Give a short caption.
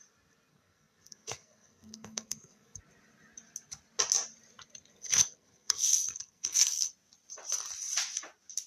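Slime being handled for ASMR, making irregular sticky clicks and pops.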